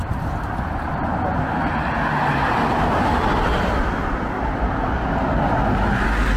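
A car driving past, its engine and tyre noise swelling to a peak about halfway through and fading away near the end.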